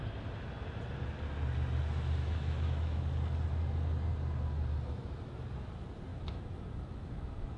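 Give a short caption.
Pickup truck engine pulling a loaded boat trailer up a launch ramp.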